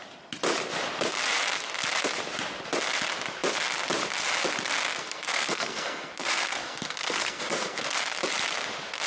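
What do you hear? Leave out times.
Piromax PXC346 7-in-1 firework compound cake firing in rapid succession.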